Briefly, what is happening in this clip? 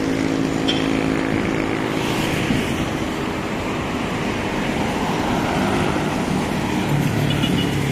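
Road traffic passing close by on a busy highway: tyre and engine noise of passing cars.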